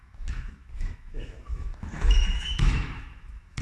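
Volleyball thuds and bounces on a sports-hall floor, echoing in the large hall. A short high squeak, like a sneaker on the court, comes a little past halfway.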